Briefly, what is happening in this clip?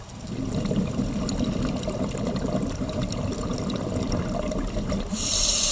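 Scuba regulator breathing underwater.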